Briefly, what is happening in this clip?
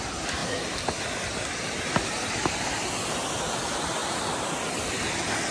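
Mountain stream rushing and splashing over rocks, a steady even rush that grows slightly louder.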